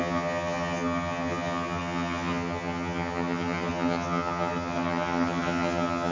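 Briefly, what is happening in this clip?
A 719 series electric train running, heard from inside the driver's cab. A steady rumble of wheels on rail sits under a motor whine that slowly rises in pitch as the train gains speed.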